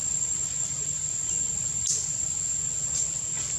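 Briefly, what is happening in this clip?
A steady high-pitched insect drone with no break, over a low rumble.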